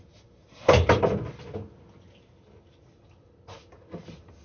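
A short clatter of kitchen things being handled, about a second in, followed by a couple of faint knocks near the end.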